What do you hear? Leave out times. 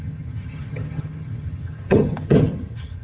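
Wooden stair treads knocked as they are fitted by hand: scattered single knocks.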